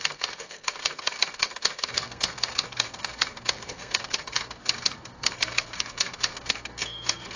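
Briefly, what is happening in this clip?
Manual typewriter keys clacking in quick, uneven succession.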